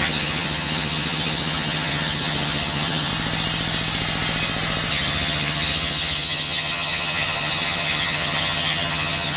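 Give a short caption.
Belt-driven circular sawmill blade (serkel) with its engine running steadily, cutting lengthwise through a waru log. The cutting noise swells in several stretches over the steady engine drone as the log is fed into the blade.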